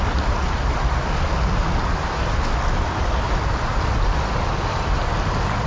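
Steady rushing of flowing stream water, with a low rumble underneath and a few faint ticks.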